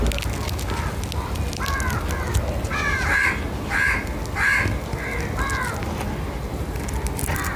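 Crows cawing, a string of short calls, loudest in a run of three about two and a half to four and a half seconds in, with a few faint sharp clicks in between.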